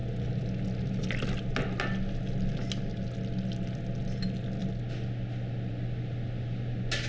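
Stew being served with a metal ladle from a stainless steel stockpot into small metal bowls: wet scooping and a few sharp clinks of metal on metal, with a louder clatter near the end as bowls are handled on the steel counter, over a steady low kitchen hum.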